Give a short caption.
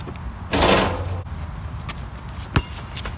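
Basketball play on an outdoor court.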